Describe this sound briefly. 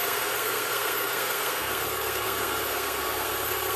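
Ford car engine idling steadily as it warms from a cold start to full operating temperature on fresh 15W-40 oil after an engine flush, running quietly.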